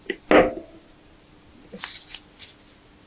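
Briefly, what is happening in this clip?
Small metal parts of a Carl Zeiss monocular being handled and worked with a screwdriver.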